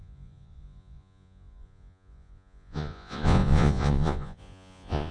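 Car collision picked up by a dash camera: a low running rumble, then about three seconds in a sudden loud impact, a louder crash half a second later, and a second of clattering noise.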